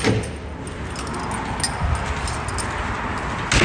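A door's handle and latch working as the door is opened, with a few clicks, then a short, loud bang just before the end.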